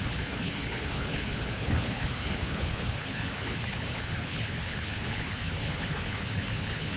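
Steady rumble and hiss of a K-set double-deck electric suburban train running at speed, heard from inside the carriage, with wheels and running gear on the track. A single brief knock comes about two seconds in.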